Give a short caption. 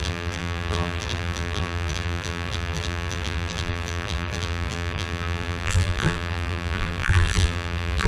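Computer mouse and keyboard clicks: scattered light clicks throughout.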